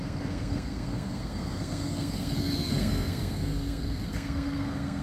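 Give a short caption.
Bombardier Flexity 2 tram passing close by at low speed, held to about 10 km/h by a speed restriction, over a steady low rumble.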